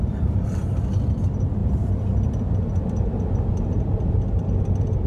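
Steady low rumble of road and engine noise inside the cabin of a Nissan Patrol Y62 driving at highway speed.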